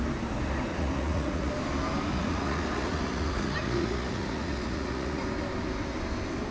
Tunnel, Zoetermeer
Traffic noise under tunnel